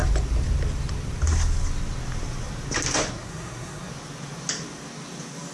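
Hand-tool and parts handling on a lawn tractor engine during carburetor removal: a few scattered knocks and clunks and a short scrape about three seconds in, over a low rumble that dies away after about four seconds.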